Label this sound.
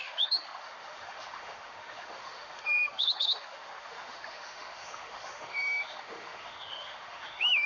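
bushchat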